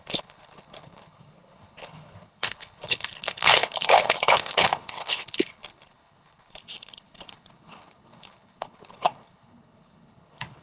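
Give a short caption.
A plastic seal on a squeezable jelly bottle's cap being torn and crinkled by hand. The crackly tearing comes in several bursts.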